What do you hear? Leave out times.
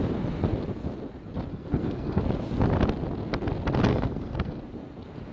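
Wind buffeting the microphone.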